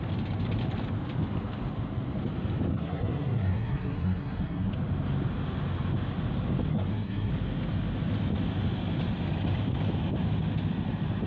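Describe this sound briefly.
Van cabin sound on the move: the engine's steady low hum under tyre and road noise, with scattered small rattles and knocks.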